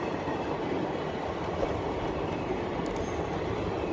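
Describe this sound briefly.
Passenger coaches of an Indian Railways express rolling past close by at speed, a steady rumble with the clatter of wheels on the track.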